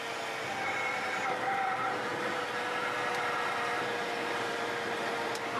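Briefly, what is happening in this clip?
Cessna 172's piston engine and propeller running at low power, heard inside the cabin as the aircraft rolls along the runway after landing.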